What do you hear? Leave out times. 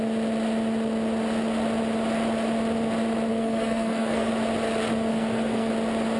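E-flite Apprentice RC trainer plane's electric motor and propeller running in flight, a steady hum with overtones over rushing airflow noise.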